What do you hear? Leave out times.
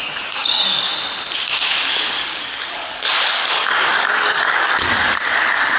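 Table tennis ball clicking back and forth off the bats and table in rallies, with short high squeaks between hits, over steady background noise of a busy sports hall.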